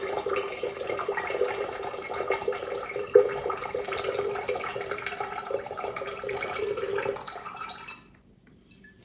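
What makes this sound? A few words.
pouring liquid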